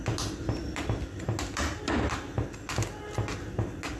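Steel spatula clicking and scraping against a tawa griddle while pressing and turning a jowar roti: a string of light, irregular metallic clicks, with two louder ones about two seconds in.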